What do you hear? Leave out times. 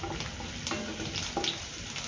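Garlic cloves frying in hot oil with cumin seeds, black peppercorns and fennel seeds in a nonstick kadai: a steady sizzle with scattered small crackles and pops, stirred with a wooden spatula.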